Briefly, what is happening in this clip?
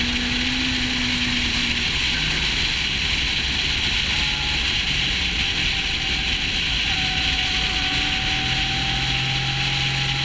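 Sport motorcycle cruising at steady highway speed: a constant rush of wind and road noise on a fairing-mounted camera, with the engine note underneath drifting slowly up and down.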